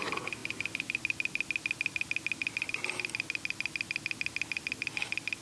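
Passive piezo speaker, with no built-in driver, pulsed by a 555 timer and making fast, evenly spaced clicks at a high pitch. It sounds as an on-off clicking rather than a steady beep, because the square wave is still too slow with the 33 µF timing capacitor.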